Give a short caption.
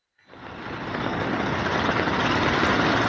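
Motorcycle on the move, its engine running under a dense rush of riding noise with wind on the microphone.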